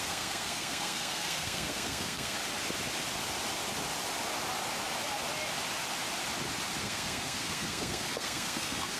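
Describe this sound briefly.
Heavy surf breaking and washing up the beach in a steady rush of noise.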